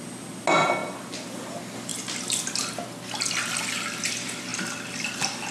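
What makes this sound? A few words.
kitchen sink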